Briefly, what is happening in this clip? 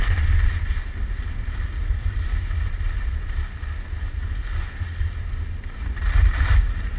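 Skis hissing and scraping over packed snow at speed, with wind buffeting the microphone in a steady low rumble. Several sharp knocks break in.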